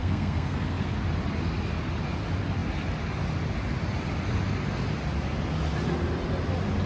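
Steady wash of city street traffic, with a low engine hum underneath.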